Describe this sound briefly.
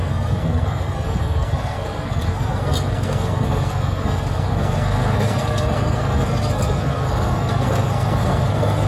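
Caterpillar D9L crawler dozer's V12 diesel (CAT 3412) running steadily as the dozer drives forward on its steel tracks, with scattered sharp clicks and clanks from the track links.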